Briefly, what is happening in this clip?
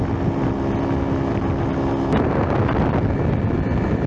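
Small motorbike engine running steadily.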